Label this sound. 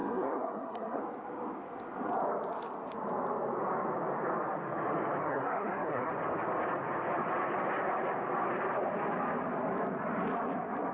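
jet engine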